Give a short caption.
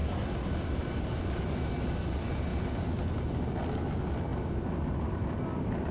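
Steady jet aircraft noise on an airport apron: a broad, even roar with a thin high-pitched whine above it.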